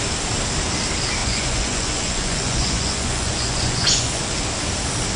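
Steady high-pitched drone of crickets and cicadas, with light wind rumbling low underneath. A brief sharp chirp sounds about three and a half seconds in.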